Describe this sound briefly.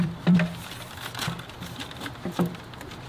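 Plastic intake manifold being worked into place in the engine bay, knocking and scraping against the wiring and engine parts in scattered, irregular clicks and clunks.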